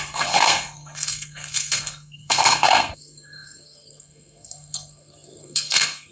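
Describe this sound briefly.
Thin plastic biscuit tray crinkling and biscuits clicking down onto a plate, in several short bursts.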